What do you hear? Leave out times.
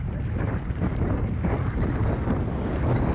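Wind buffeting the microphone of a mountain biker riding fast, a steady heavy rumble throughout.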